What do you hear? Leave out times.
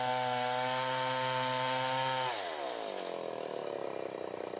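A Stihl 070 two-stroke chainsaw rips ulin ironwood lengthwise into planks, its engine running steadily at full throttle under load.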